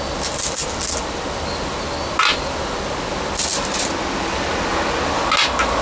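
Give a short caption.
Go stones being set down on a wooden go board.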